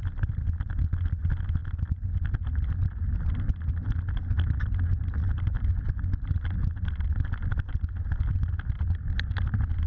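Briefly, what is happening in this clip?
Steady loud rumble of wind buffeting an action camera's microphone while a bicycle rolls over a bumpy grass track, with a couple of sharp knocks from the bike over bumps.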